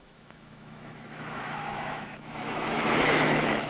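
Street traffic: two cars pass one after the other, the second louder, each swelling and fading, over a steady low engine hum.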